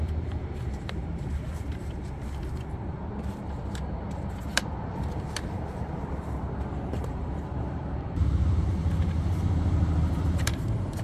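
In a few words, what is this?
vehicle engine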